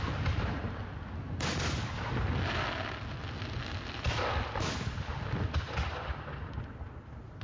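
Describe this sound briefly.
Aerial fireworks display.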